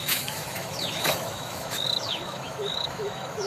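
Insects chirping in a field: short high chirps repeating at uneven intervals, with a few quick falling high calls. A few brief knocks stand out about half a second in and near the middle.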